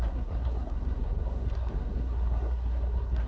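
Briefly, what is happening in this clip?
Engine of a digging machine running under load while it digs out fill to load a truck.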